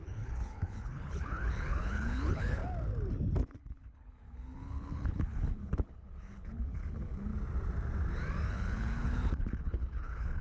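Losi Mini-T 2.0 RC truck's 6,000 kV Dynamite brushless motor whining, rising and falling in pitch with the throttle, over a steady rumble of tyres on carpet, heard from a camera mounted on the truck's body. The whine cuts out sharply twice, about three and a half and nine and a half seconds in, with a few sharp knocks.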